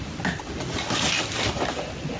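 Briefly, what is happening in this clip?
Scattered light clicks and taps from hands handling a woven wood-splint basket.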